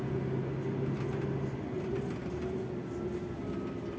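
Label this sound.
bus engine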